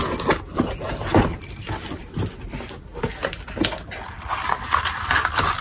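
Plastic film and backing paper of a rolled diamond painting canvas faintly rustling and crinkling as it is unrolled and flattened by hand, with one sharper crackle about a second in.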